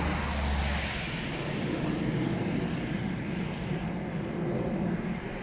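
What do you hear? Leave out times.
Formation of Alpha Jet trainers roaring by overhead.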